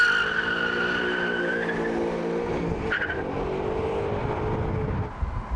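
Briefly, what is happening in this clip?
Ford Mustang Boss 302's 5.0-litre V8 revving up hard as the rear tyres break loose in a long, loud, high-pitched squeal.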